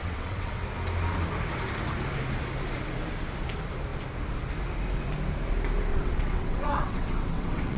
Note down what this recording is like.
walking in the Street, Environmental sounds, Traffic Sound, Walking through a variety of different kinds of shops, Binaural recordings, Zoom H4n+ Soundman OKM II